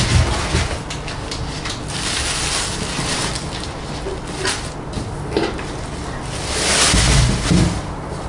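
Foam packing and a plastic bag being handled with scattered rustles and knocks. About three-quarters of the way through comes a louder scrape and a knock as a resin 3D printer is pulled from its foam and set down.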